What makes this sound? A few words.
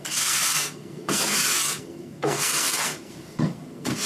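float on mortar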